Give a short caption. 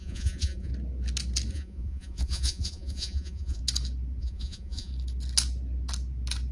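Scattered small sharp clicks and scratches of plastic drone body parts and thin wiring being handled and fitted.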